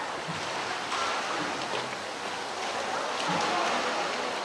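Water sloshing and splashing as a polar bear swims through its pool, over a steady wash of moving water.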